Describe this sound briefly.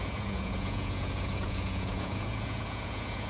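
A Mack MR rear-loader garbage truck's diesel engine idling steadily.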